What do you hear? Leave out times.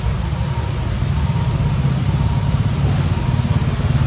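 Low rumble of a running motor engine, pulsing rapidly and growing slowly louder.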